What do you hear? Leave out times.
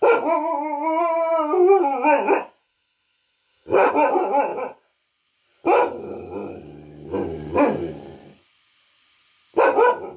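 Local-breed dog barking and vocalising: a short bark.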